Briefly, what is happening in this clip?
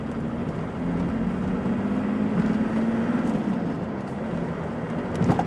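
Car engine idling steadily, heard from inside the car while it waits.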